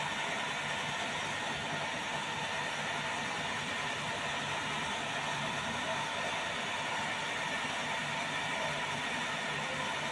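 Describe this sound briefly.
Vertical band sawmill running steadily, its band blade and drive giving a constant mechanical whine and hiss.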